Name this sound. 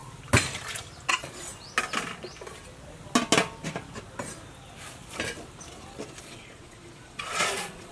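cleaver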